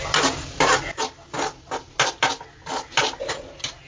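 Metal spoon scraping around a steel kadai while stirring frying onions: a quick run of light, short scrapes, about four or five a second, that die away about three and a half seconds in.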